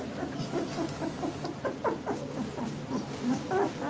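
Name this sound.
puppy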